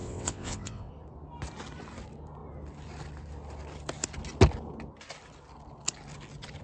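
Scissors snipping the stems and tendrils of a bottle gourd (opo) vine: a handful of sharp clicks, the loudest a little past halfway.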